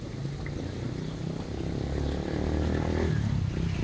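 Low rumble of a vehicle engine nearby, swelling toward the end, over the splashing of a tiered fountain.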